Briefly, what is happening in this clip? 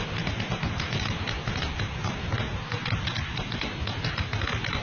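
Pages of a paperback textbook being flicked one after another under a thumb: a fast run of soft paper ticks.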